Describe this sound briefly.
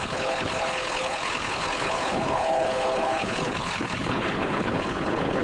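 Diesel locomotive air horn sounding a chord of several notes at an approaching grade crossing.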